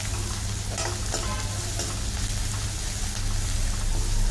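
Chopped vegetables sizzling in oil in an iron kadhai while a steel ladle stirs them, scraping and clinking against the pan several times, more often near the end. A steady low hum runs underneath.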